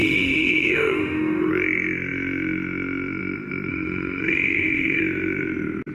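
Didgeridoo drone held on one low note, its bright overtone sweeping down and back up as the mouth shape changes, stopping abruptly at the end.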